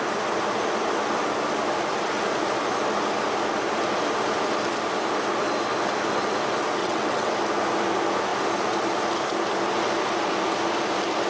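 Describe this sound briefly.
Radial-axial ring rolling mill running as it rolls a red-hot steel ring: a loud, steady machine noise with a constant hum, no hammer blows.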